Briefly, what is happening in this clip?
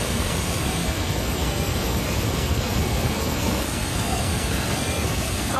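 Tall waterfall plunging into its pool: a steady, even rush of falling water.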